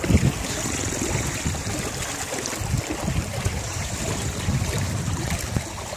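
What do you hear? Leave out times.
Water rushing and splashing along a small trimaran's hull and outrigger float as it sails, with wind buffeting the microphone in uneven gusts.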